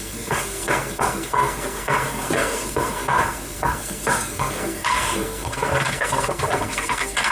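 Plastic spoon stirring a thick, foamy mixture of white glue, shaving foam and water in a ceramic bowl: wet squelching strokes with a light scrape against the bowl, about two a second, turning faster and denser about five and a half seconds in.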